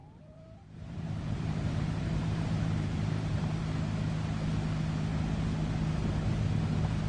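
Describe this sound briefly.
Common loon wailing: a long call that rises, steps up to a higher note and holds.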